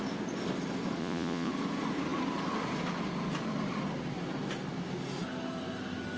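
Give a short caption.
Steady mechanical running of a melting furnace's blower and burner, a continuous drone with a low hum that shifts slightly in pitch.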